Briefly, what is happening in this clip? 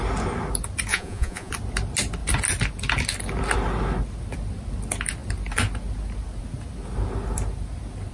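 Lock pick working a Master Lock padlock's pins against a tension wrench: irregular, sharp metallic clicks and small scrapes, with soft rustling of the hands on the lock.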